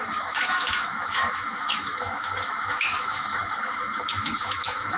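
Rava paniyaram batter deep-frying in hot oil: a steady sizzle with scattered sharp pops and crackles, as the ball puffs up and browns in the oil.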